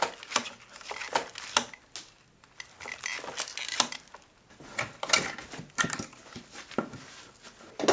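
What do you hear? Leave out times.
Clicks and knocks of lumber and tools being handled.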